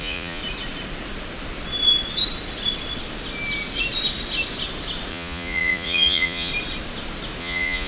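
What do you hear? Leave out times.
Songbird singing in a field recording.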